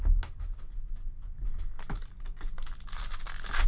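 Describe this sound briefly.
Hockey trading card pack wrappers being torn open and crinkled by hand, one pack after another, in repeated bursts of tearing and rustling, with a few short soft knocks.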